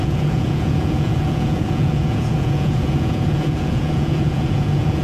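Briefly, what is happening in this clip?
Cabin noise inside a Boeing 747-400ER on its descent: a loud, steady rumble from the General Electric CF6 turbofans and the airflow, with a steady hum.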